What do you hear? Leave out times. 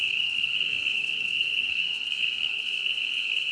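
A steady, high-pitched chorus of calling frogs, merging into one even, unbroken trill.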